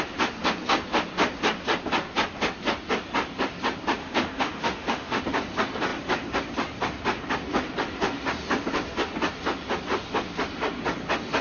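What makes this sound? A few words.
steam locomotive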